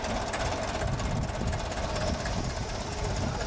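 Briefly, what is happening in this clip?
Clark forklift's engine running steadily.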